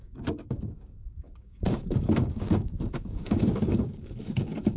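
A run of knocks, thuds and clatter on a small fishing boat as a freshly landed redfish is handled, starting about two seconds in and lasting about three seconds.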